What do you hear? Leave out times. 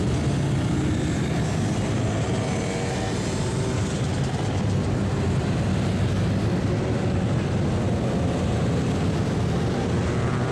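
A long stream of motorcycles riding past, many engines running together with revs rising and falling.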